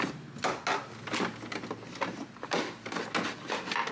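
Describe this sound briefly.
Dishes and the parts of a milk frother clinking and clattering as they are handled and taken apart for cleaning.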